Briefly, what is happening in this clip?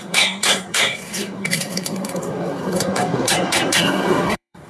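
Hand hacksaw cutting a steel bar.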